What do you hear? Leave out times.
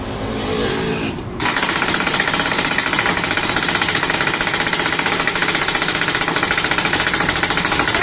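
Air impact wrench hammering rapidly on the rear axle nut of a Yamaha Aerox scooter.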